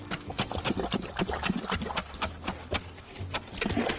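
Fast-setting fence-post cement mix soaked with water, fizzing and popping in the hole with irregular sharp pops several times a second: gas released as the mix reacts with the water.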